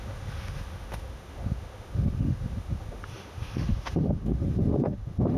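Wind buffeting the microphone in irregular low gusts, growing stronger and more frequent from about halfway through.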